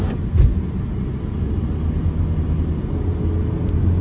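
Car driving on the road, heard from inside the cabin: a steady low rumble of engine and tyres. A short hiss comes at the start and a thump about half a second in.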